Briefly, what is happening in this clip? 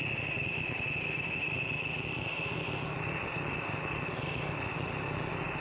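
Handheld butane gas torch burning steadily: an even hissing rush of the flame with a steady high whistle over it.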